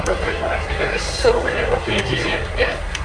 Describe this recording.
british motorcycle grand prix 2022 ... moto three qualifying two ... dpa 4060s on t bar on tripod to zoom f6 ...